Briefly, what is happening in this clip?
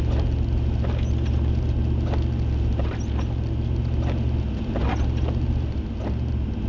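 Car driving on a snow-covered road, heard from inside the cabin: a steady low engine and road rumble.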